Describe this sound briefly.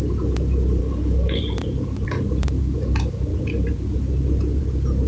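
Steady low rumbling hum with a few faint clicks scattered through it.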